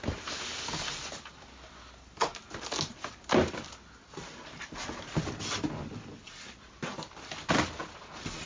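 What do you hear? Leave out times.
Stiff cardboard packing being pulled out of a cardboard box and dropped: scraping and rustling of cardboard with several sharp knocks.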